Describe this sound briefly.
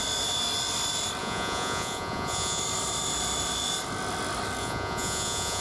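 Ten-clamp hot-melt glue (perfect) book binding machine running with a steady mechanical hum.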